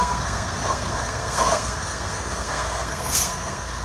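Low, steady rumble of truck and car engines in slow-moving traffic, heard from inside a car, with a brief hiss a little after three seconds in.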